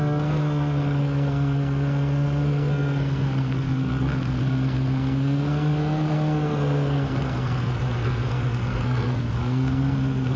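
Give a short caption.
Arctic Cat snowmobile engine running under way. Its pitch holds steady.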